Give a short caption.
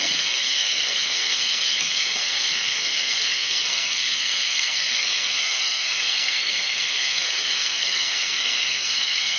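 Outdoor yard hydrant running, its water hissing and spraying into a metal tub of seed-starting soil.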